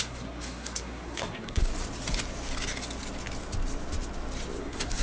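Trading cards being handled and sorted by hand: faint clicks, light taps and rustling of card stacks, growing a little louder in the second half.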